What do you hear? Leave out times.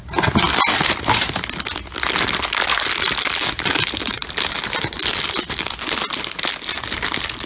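Unboxing a small cardboard blind box: scattered sharp clicks and snaps as the box and its torn cellophane are handled and the flaps opened.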